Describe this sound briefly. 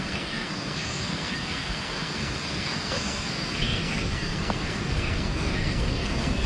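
Rural outdoor ambience: a steady high insect drone.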